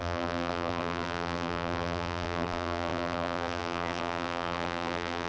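Train standing at a station platform, its engine running with a steady low hum under a broad rumbling noise.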